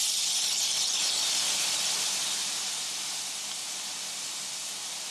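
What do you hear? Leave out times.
Apple pieces frying in butter in a pan, a steady high sizzle.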